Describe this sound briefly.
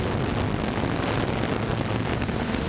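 Quadcopter's electric motors and propellers whirring steadily, heard from its own camera, with a hum that shifts pitch a couple of times as the motor speed changes. Wind rushes over the microphone.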